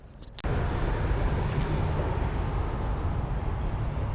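Low outdoor ambience, then about a second in a loud, steady rumbling noise starts abruptly and holds, like wind buffeting the microphone or distant road traffic.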